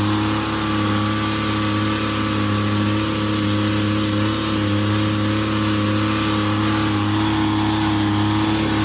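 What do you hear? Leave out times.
Timberjack 230 skidder's Detroit Diesel two-stroke engine running steadily as the machine drives through snow.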